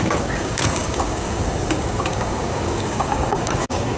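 A few small sharp clicks and taps from hands handling plastic XT60 connectors and their leads, the loudest just under a second in and again near the end.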